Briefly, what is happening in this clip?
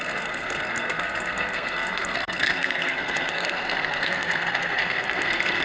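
Glass marbles rolling down a wavy wooden marble-run slope, a steady rolling noise with a faint ringing note.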